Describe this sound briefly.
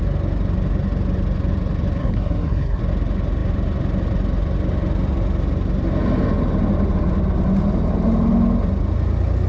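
1926 Ford Model T's four-cylinder side-valve engine running steadily as the car drives slowly along.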